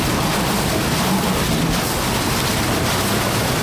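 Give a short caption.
Wind rushing over an unshielded camera microphone, with an off-road vehicle's engine running low underneath.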